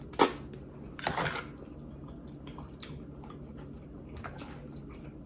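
A person slurping ramen noodles and chewing: a short sharp slurp about half a second in, a longer one just after the first second, then quieter chewing with a few faint clicks.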